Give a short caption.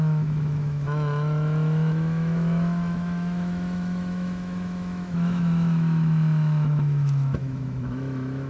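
Engine of a Honda-powered Ariel Atom race car, heard from its open cockpit under hard driving, its pitch rising and falling repeatedly as the revs climb and drop through the corners.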